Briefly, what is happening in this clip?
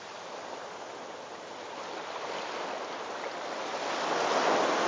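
Ocean surf: waves breaking and washing in.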